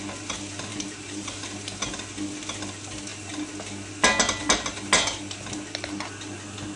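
Chicken frying in oil in a frying pan, a steady crackling sizzle. About four to five seconds in, a wooden spatula scrapes and knocks against the pan several times as the pieces are stirred and turned.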